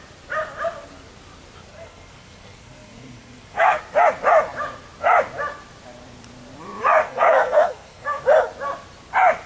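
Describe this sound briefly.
A dog barking angrily in runs of short, sharp barks with pauses between.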